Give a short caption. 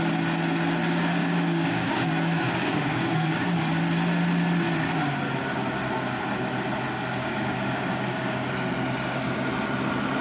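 Countertop electric blender running steadily, its motor whirring as it blends a creamy mixture in the jar.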